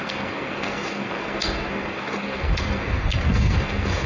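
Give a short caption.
Close-up eating sounds of a person eating chicken with gravy.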